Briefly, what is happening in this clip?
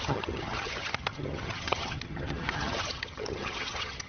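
Legs wading through shin-deep floodwater, the water sloshing and splashing in uneven surges with each step.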